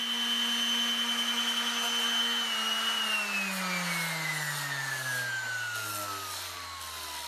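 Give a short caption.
Dremel rotary tool with a sanding disc running with a steady whine while sanding the cut edge of PVC pipe.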